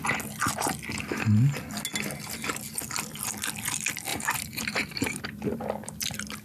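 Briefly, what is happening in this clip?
Wet chewing of raw beef mungtigi sushi: many small sticky, smacking mouth clicks and squelches.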